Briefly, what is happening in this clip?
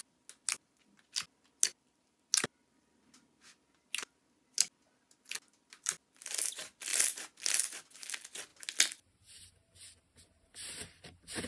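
Hands playing with slime.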